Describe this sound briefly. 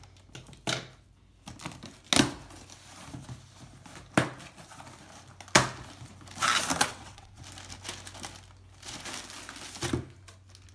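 Packing tape being cut and torn from a cardboard box, the box being opened, and plastic wrapping crinkling as the packed item is lifted out. It comes as scattered short rips and knocks.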